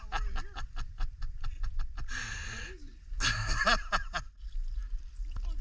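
A person laughing, first in a quick run of short breathy pulses, then in two longer breathy laughs, over a steady low rumble.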